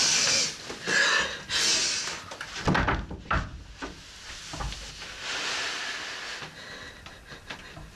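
A woman's heavy, noisy breaths, with a cluster of sharp knocks about three seconds in as she slides down against a wooden door to sit on the floor.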